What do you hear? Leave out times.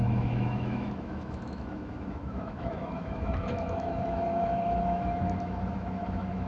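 Wartburg 311's three-cylinder two-stroke engine heard from inside the cabin while driving, pulling up in pitch as the car accelerates and dropping back at each gear change, with a thin rising whine alongside.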